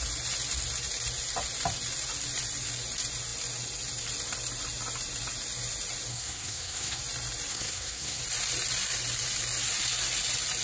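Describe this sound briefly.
Bean sprouts and cabbage sizzling in oil in a nonstick wok as they are stir-fried, with a plastic spatula stirring and scraping through them.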